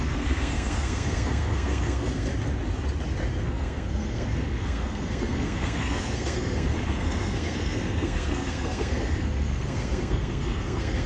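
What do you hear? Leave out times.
Double-stack container train's steel wheels rolling past close by: a steady loud rumble with a repeating clickety-clack as the well-car wheels cross rail joints.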